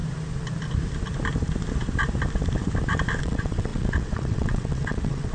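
Ride noise from a handlebar-mounted camera on a bicycle rolling over asphalt: a steady low rumble with fine rattling from the bike and mount. Short high chirps come in now and then, about a second apart.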